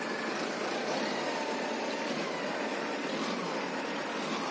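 Loud, steady mechanical running noise, an even din of machinery with no clear rhythm and a few faint steady tones in it.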